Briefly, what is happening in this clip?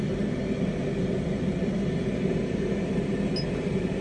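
Glassworking bench torch burning with a steady low rush. A few light clicks sound over it.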